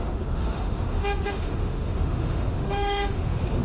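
Vehicle horn honking: two quick short toots about a second in, then one longer toot near the end, over a steady low rumble.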